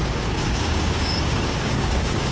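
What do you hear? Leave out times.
Graphite pencil shading on paper: soft, steady scratching of quick repeated strokes.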